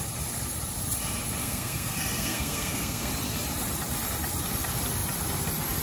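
The 726 road locomotive, a steam-locomotive-styled wheeled road vehicle, running with a steady low engine rumble.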